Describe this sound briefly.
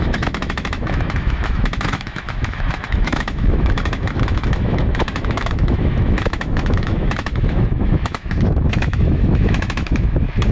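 Rapid, overlapping automatic gunfire from several rifles and machine guns firing at once, shots running together almost without a break.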